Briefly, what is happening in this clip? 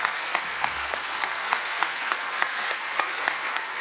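Audience applauding: many people clapping at once, a steady dense patter that holds at an even level throughout.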